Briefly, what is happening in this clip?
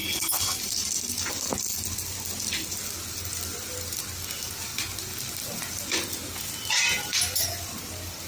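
Ponganalu batter frying in oil in a non-stick appe pan, a faint sizzle with scattered small pops and clicks.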